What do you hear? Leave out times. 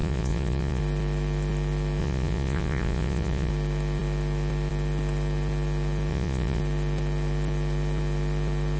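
Steady electrical mains hum from a nest webcam's audio line: a deep, unchanging drone with a stack of higher buzzing tones, and faint crackles now and then.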